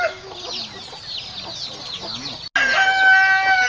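Rooster crowing: a long held crow ending just after the start and another long held crow about three seconds in. Between them, quick high falling chirps.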